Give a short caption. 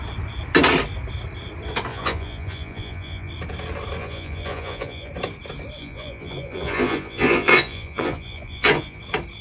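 Hammer blows on hot steel at the anvil while forging a knife blade.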